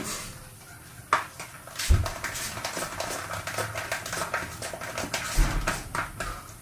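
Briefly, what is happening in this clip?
Irregular taps, clicks and rustles of hands working with piping cones and bags over a cake on a worktop, with a few louder knocks and thuds among them.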